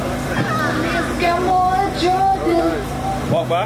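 A voice singing in drawn-out, bending notes over a steady low hum.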